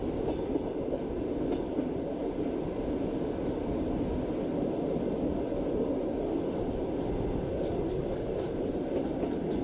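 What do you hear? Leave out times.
Train running on the rails, a steady loud rumble with wheels clacking over the rail joints.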